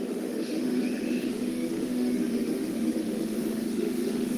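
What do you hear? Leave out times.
Diesel engine of a Leyland DAF 45 lorry idling steadily.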